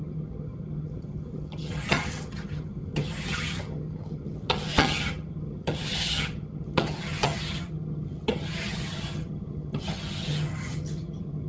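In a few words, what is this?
squeegee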